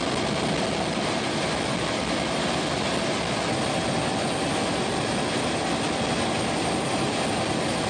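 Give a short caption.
Helicopter in flight heard from inside the cabin: a loud, steady drone of rotor and engine noise with a few faint steady whining tones running through it.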